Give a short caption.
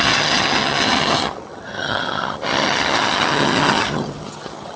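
A person blowing hard on glowing coals to rekindle a campfire.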